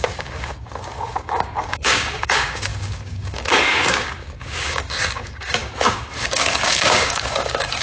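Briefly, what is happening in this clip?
Doll-box packaging being opened by hand: scissors snipping the plastic window and cardboard, with cardboard tearing and plastic crinkling.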